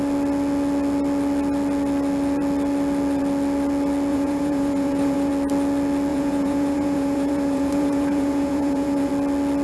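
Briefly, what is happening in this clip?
A steady, faint hum holding one low pitch with a couple of higher overtones, with a few soft, faint ticks scattered through it.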